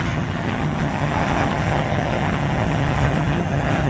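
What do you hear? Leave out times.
Claas Lexion 770 Terra Trac combine harvester running steadily under load while harvesting corn with an eight-row corn header.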